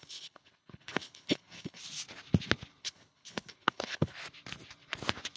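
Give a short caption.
Handling noise close to the recording phone.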